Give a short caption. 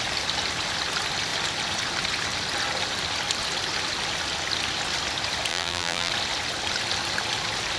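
Steady rushing and burbling of a flowing stream.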